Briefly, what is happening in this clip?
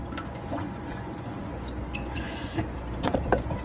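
Rinsed raw potato chunks dropped by hand into a slow-cooker crock, landing with scattered soft knocks on the frozen mixed vegetables and other potatoes.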